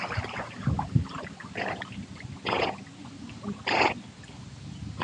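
Dog swimming after a thrown toy: soft splashes of its paddling, four of them about a second apart, over a low wash of moving water.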